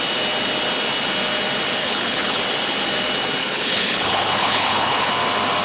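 Hermle C 52 UMT five-axis mill-turn machining center running a job behind its closed doors: a steady rush of machine and coolant-spray noise with a constant high whine. About three and a half seconds in, a cluster of higher tones and a low hum join.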